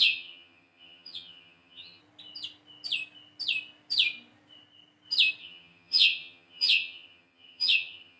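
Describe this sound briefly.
Brown-throated sunbird (kolibri kelapa) calling its 'wiceh' call.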